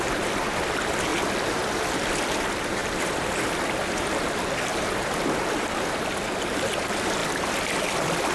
Tours, France - Loire river
Recording of the Loire river, flowing in the center of Tours. There's waves because of a small dam in the river. Elsewhere, the river is a lake without any noise.
August 2017